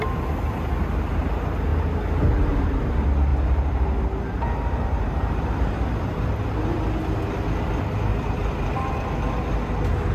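Street traffic noise: a steady rumble of engines and tyres, heavier and lower for a couple of seconds about two seconds in, with a brief knock near the end.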